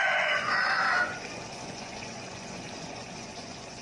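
A rooster crowing: a loud pitched call that ends a little over a second in. A steady background hiss follows.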